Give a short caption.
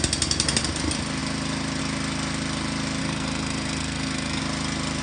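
Small single-cylinder four-stroke generator engine (Krisbow KBP15, 1500 W) pull-started: a brief rising whir.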